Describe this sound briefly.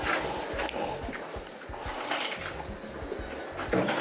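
Kitchen clatter of pots, bowls and utensils, with a tap running.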